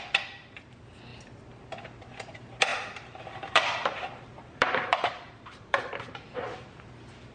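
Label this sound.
dishes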